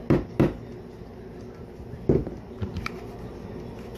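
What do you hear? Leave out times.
Mallet tapping a pin punch to drive a tight pin out of a Glock 17 Gen 5 frame.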